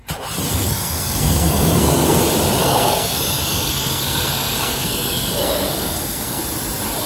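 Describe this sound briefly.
Portable electric pressure washer running and spraying through a foam cannon: a steady motor hum under the hiss of the spray.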